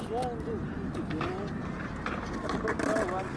København, Denmark - Skateboarders
On a big hill streaked with curved lines (it's superb), skateboarders playing during a sunny afternoon.